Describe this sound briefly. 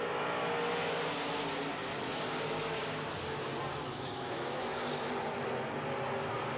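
Pack of dirt-track stock cars racing, several engines running hard at once, their pitches rising and falling as the cars pass.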